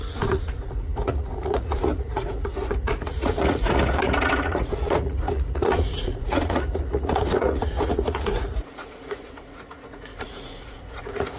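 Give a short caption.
Hands working on the opened plastic housing of a Milwaukee M18 cordless vacuum, pulling the motor's wire connectors off the circuit board and handling the wires: irregular clicks, taps and rattles of plastic and metal terminals.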